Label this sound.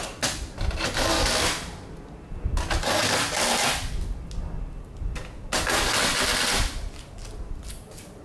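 hand tool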